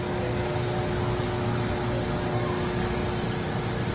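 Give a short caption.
Steady hum of commercial freezer-case refrigeration and fans, a low drone with a few steady tones over it.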